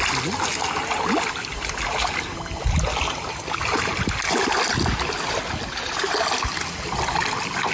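Shallow lake water sloshing and splashing around a wading man's arms and legs as he gropes along the muddy bottom by hand, with a few dull knocks scattered through it.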